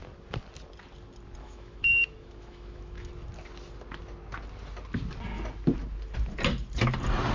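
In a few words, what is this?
door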